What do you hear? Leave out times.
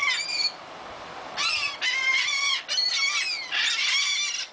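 A flock of gulls calling over one another: many short, overlapping calls, almost without a break, with a few brief lulls.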